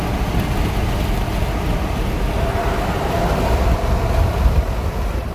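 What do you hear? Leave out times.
Road noise inside a moving car: a steady rumble of engine and tyres.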